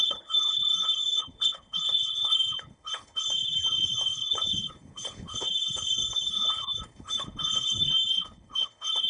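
Shrill whistles blown in repeated blasts of about a second each, two steady pitches sounding together, with hand claps in between.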